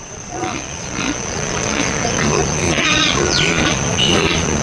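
Outdoor rural ambience fading in, with many short animal calls one after another and a steady high-pitched tone underneath.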